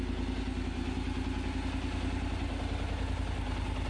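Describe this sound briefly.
Honda NC750X's 745 cc parallel-twin engine idling steadily through an aftermarket stainless slip-on silencer.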